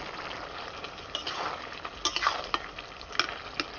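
Metal spatula scraping and stirring greens with fried fish head in a metal kadai, over a steady low sizzle. The scraping strokes start about one and a half seconds in and come several times.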